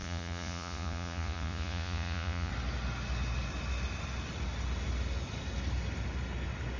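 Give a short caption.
Radio-controlled model boat running on the water.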